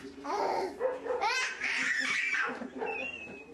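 A toddler's high-pitched squeals and giggles as he plays with balloons, one sharp rising squeal about a second in, and a short thin squeak near the end.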